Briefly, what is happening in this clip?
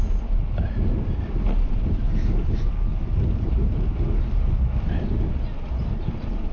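Steady low wind rumble on a ride-mounted action camera's microphone from riding along a road.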